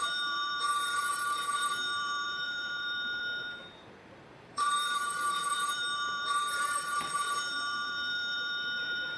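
Telephone ringing in repeated groups: a short ring, then a longer one of about three seconds, then a pause of about a second. The pattern comes twice, and a third group begins near the end.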